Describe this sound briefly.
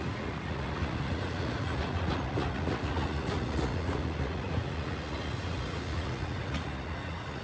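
Intermodal freight train rolling past at speed.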